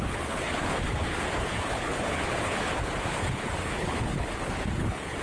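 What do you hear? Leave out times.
Steady rush of Vernal Fall's falling water and spray, with gusts of wind buffeting the microphone.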